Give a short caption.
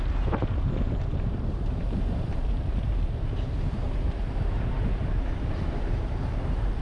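City street traffic heard from a moving bicycle: a steady, loud low rumble with no distinct events.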